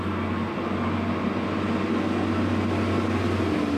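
Steady low hum under an even hiss of background noise, with no distinct knocks or clicks.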